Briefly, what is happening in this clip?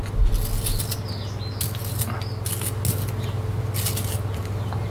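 Brass M+R Pollux hand-held pencil sharpener shaving the wood of a pencil as it is turned: short, irregular scraping strokes of the blade cutting wood, several in a row with gaps between.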